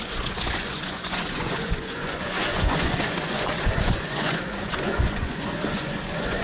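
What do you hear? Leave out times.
Mountain bike moving through mud: a wet, sloshing noise of tyres and mud, with a few short knocks scattered through.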